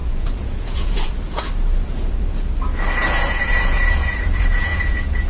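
Pencil rubbing against the side face of a turning grinding wheel for about two and a half seconds, a scratchy hiss with a faint steady whine in it, as it marks the wheel's end-face runout. A few light handling clicks come before it.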